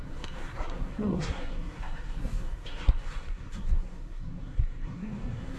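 Irregular footsteps and scattered knocks, a few sharp thumps standing out over a noisy background.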